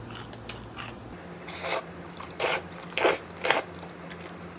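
Close-miked eating: quiet mouth sounds of chewing, then four short slurps of black-bean-sauce noodles (jjajangmyeon) between about two and four seconds in.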